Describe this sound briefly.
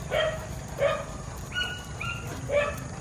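A dog barking: about four short barks, irregularly spaced.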